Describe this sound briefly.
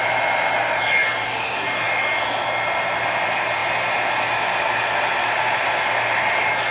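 Hair dryer running steadily, blowing thinned acrylic paint across a canvas: rushing air with a thin, steady high whine, and small dips in level now and then as it is swept over the paint.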